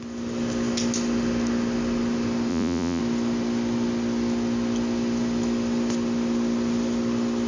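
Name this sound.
machine hum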